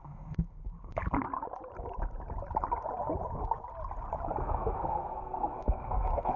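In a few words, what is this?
underwater water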